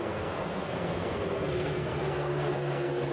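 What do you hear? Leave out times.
Tyrrell Formula 1 car's racing engine running at low revs through tight turns inside an exhibition hall.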